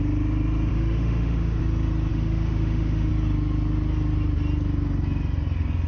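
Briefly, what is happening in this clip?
ATV engine running as the four-wheeler is ridden along a dirt trail, its pitch rising and falling with the throttle.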